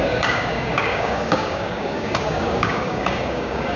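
A knife chopping tuna meat on a wooden tree-trunk chopping block: six sharp chops, roughly half a second apart.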